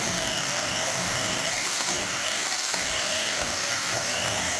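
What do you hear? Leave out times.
Battery-powered 6-inch mini chainsaw cutting into a log, its electric motor and chain running under load with a wavering pitch.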